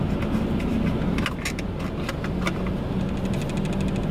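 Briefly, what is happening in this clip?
Clicks, crinkles and scrapes of a plastic drink cup and straw being handled, the straw worked into the lid of a frozen Coolatta, over a steady low hum.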